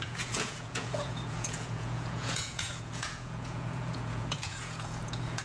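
Utensils clinking and knocking against a bowl and dishes in irregular sharp clicks, over a steady low hum.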